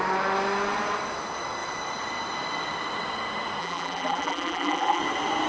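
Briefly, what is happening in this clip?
Stockholm metro train pulling out of an open-air station, its traction motors giving a whine that rises in two runs as it speeds up, over the rumble of wheels on rail.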